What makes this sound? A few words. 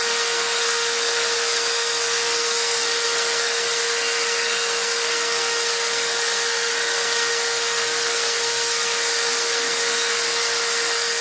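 drill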